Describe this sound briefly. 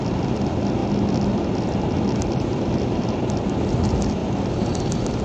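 Steady road and tyre noise from a car driving on a wet highway in rain, heard from inside the cabin, with a low hum under it and occasional faint ticks of rain on the windscreen.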